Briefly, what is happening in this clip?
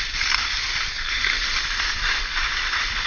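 Skis sliding and scraping over snow, a hiss that swells and fades with each turn, with wind rumbling on the camera's microphone and a few knocks.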